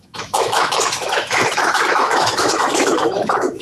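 Audience applauding for about three seconds, starting just under half a second in.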